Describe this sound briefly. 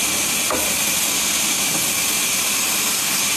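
Band saw running steadily while resawing willow blocks into cricket bat clefts: a loud, continuous whine of blade and motor cutting wood.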